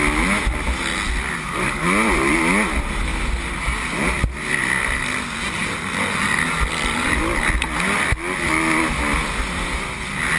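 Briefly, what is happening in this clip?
Motocross bike engine revving hard, its pitch rising again and again as it accelerates along the track. It is heard on board over a constant low rumble of wind on the microphone.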